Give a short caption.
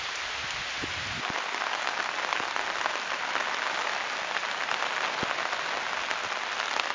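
Steady rain falling on wet ground and puddles.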